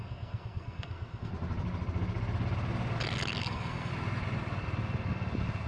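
Small motorized cart humming as it is driven across wet pavement, a steady low hum that grows louder about one and a half seconds in as it picks up speed. A brief hiss comes about three seconds in.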